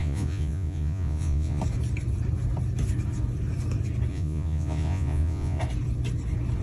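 Fingers scratching a tabby cat's head and cheeks: soft, scattered scratching and rustling of fur over a steady low hum.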